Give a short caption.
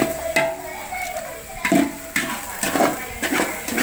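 A large aluminium cooking pot being stirred: irregular knocks and scrapes against its sides as the biryani masala is mixed.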